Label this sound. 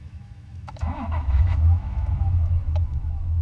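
car engine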